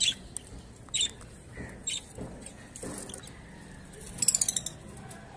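Cockatiel chirping in short, high-pitched calls: a few single chirps, then a quick run of chirps near the end.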